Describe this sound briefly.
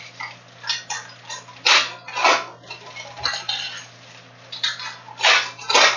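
Topps Chrome trading card packs being torn open and the cards handled by hand.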